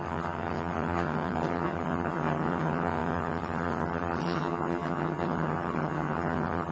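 Kei one-box van driving at a steady speed, heard from inside the cabin: an even rumble of road and engine noise with a low hum. A short hiss comes through about four seconds in.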